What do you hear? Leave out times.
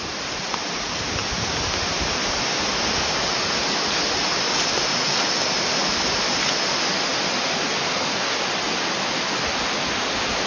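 Rushing water of a rocky forest river, a steady hiss of noise.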